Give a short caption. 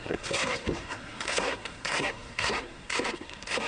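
Cleaver chopping cilantro on a wooden cutting board.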